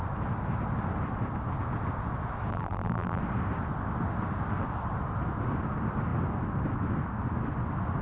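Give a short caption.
A car pulls away from a stop.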